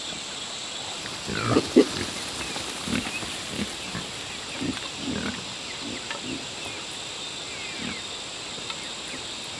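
Pigs grunting: a loud cluster of grunts about one and a half seconds in, then shorter grunts every half second or so for several seconds, fading out near the end. A steady high thin tone runs underneath.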